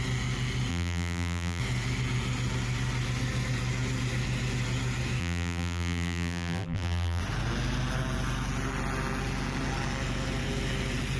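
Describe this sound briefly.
A pressure washer's engine runs steadily under the hiss of the high-pressure water jet hitting a brick wall.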